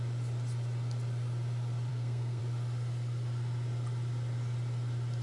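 A steady low hum over faint hiss, unchanging throughout, with a few faint light clicks.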